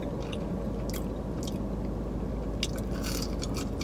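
A person chewing french fries, with soft crunching and a few sharper crackles, over a low steady hum.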